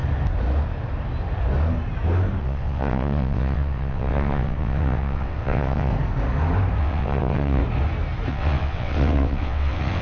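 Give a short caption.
Diesel semi trucks idling with a steady low rumble.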